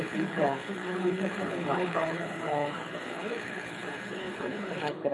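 Corded electric hair clippers running with a steady buzz while cutting hair on a mannequin head, switched off shortly before the end.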